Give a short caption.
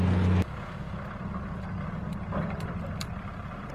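Kubota M6040SU tractor's diesel engine running steadily at idle, a low even drone.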